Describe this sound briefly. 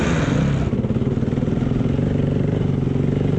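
Snowbike's motorcycle engine running under varying throttle as it is ridden, its pitch rising and falling with the revs.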